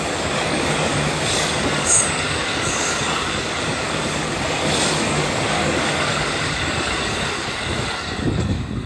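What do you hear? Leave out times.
JR Central 311 series electric multiple unit passing close by.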